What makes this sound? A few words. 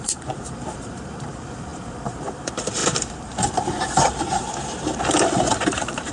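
zip tie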